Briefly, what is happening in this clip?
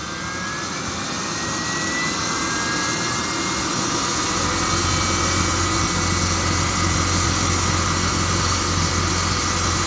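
Home-built turbocharger jet engine spooling up, its blower-assisted start turning the rotor ever faster.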